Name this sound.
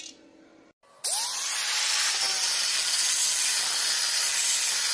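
angle grinder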